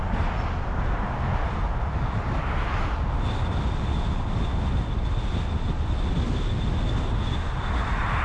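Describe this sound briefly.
Steady low rumble of road and traffic noise while driving on city streets.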